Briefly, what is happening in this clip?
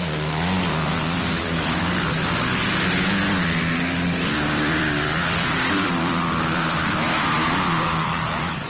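Several motocross bikes racing: engines revving hard and shifting, the pitch rising and falling again and again as riders pass.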